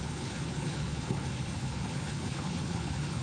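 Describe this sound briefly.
Bubble vegetable washing machine running steadily: a constant low motor hum from its air pump and water pump under an even rush of bubbling, agitated water.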